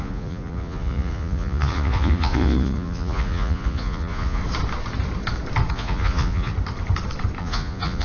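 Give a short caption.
Laptop keyboard typing: quick, irregular key clicks from several people at once, over a low steady room rumble.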